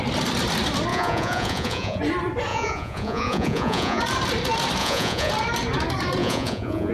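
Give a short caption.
Children playing and chattering in an indoor play area, their voices overlapping.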